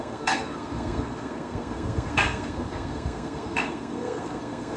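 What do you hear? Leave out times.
A hand gathering food from a stainless steel plate.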